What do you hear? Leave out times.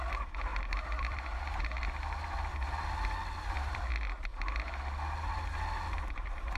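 FRC competition robot's electric drive motors and gearboxes whining, the pitch rising and falling as the robot speeds up and slows down, over a heavy rumble from the frame shaking.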